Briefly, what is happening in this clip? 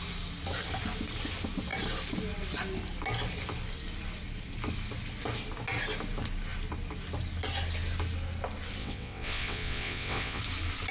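Marinated raw chicken sizzling in hot oil with onions in a non-stick kadai as it is stirred.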